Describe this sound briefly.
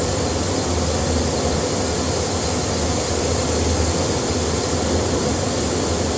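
Rice mill machinery running steadily: an even mechanical din with a low hum under a high hiss, while grain pours down a bucket-elevator chute.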